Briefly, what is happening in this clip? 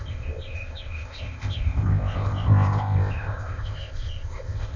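A marker board being wiped clean with a duster.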